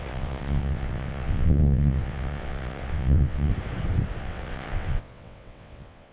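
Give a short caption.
Wind buffeting the AKASO Brave 7 action camera's microphone in loud, gusting rumbles.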